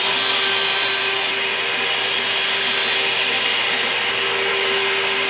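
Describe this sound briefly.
Large gantry-style CNC router's spindle running with a steady whine as its bit mills padauk hardwood at a conservative 100 inches per minute, together with the steady rush of a vacuum hose drawing up the chips.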